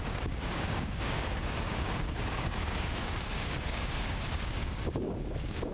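Storm-driven surf breaking and spraying over a rocky shore, a continuous rush of water. Strong wind is buffeting the microphone.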